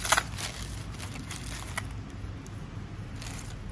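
A clear plastic bag full of small cutting tools crinkling and rustling as a hand handles it, with a few short clicks, the sharpest about a third of a second in. A steady low rumble runs underneath.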